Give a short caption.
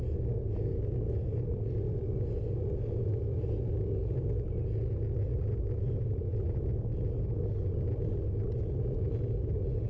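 Steady low rumble of road bike riding noise: tyre and road vibration and wind buffeting picked up by a handlebar-mounted camera. It stays even throughout.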